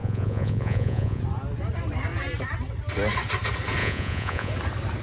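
An engine running steadily with a low, even hum, under people's voices.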